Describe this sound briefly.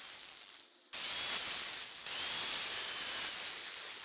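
Porter-Cable angle grinder cutting through a steel lawnmower blade: a steady, loud grinding whine, cutting out briefly a few times as the grinder comes off the steel.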